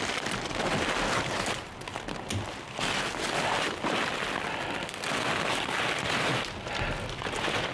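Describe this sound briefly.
Footsteps running through dry fallen leaves, a fast run of crunching steps.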